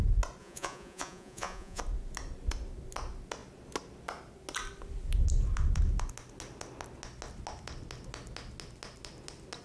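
A fast run of sharp clicks made right at the microphone, about four a second, for an eyebrow-plucking ASMR role-play. Low muffled thumps come right at the start and again about five to six seconds in.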